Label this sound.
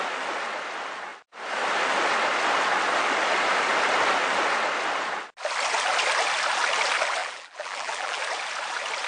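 water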